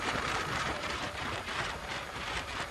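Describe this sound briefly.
Yamaha R15 V3's single-cylinder engine running as the motorcycle picks up speed on the road, under a steady rush of wind on the microphone.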